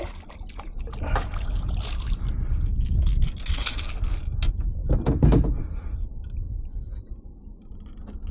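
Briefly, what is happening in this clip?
Fish being landed from a kayak.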